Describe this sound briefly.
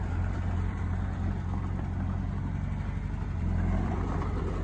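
Diesel engine of heavy earthmoving equipment running steadily.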